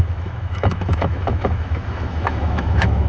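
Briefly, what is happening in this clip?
Hard plastic dash trim panels being handled and pulled off in a truck cab.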